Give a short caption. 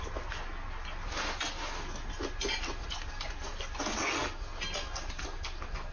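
Close-up eating sounds: noodles slurped from a metal bowl in four loud slurps, over small clicks of chopsticks and spoon against the bowl.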